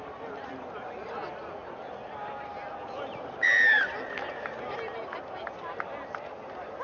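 A rugby league ball thuds once as it is kicked off the tee just after the start. About three and a half seconds in comes a short, loud whistle blast whose pitch drops at the end. Sideline voices chatter underneath.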